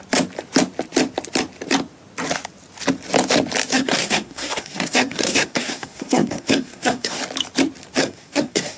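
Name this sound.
slime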